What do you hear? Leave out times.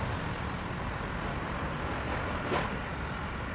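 Double-stack intermodal freight train rolling slowly past on jointed yard track.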